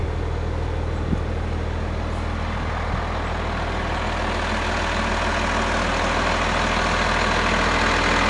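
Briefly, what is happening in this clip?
Freightliner FL80 truck's diesel engine idling steadily.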